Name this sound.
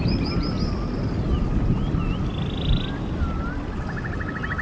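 rain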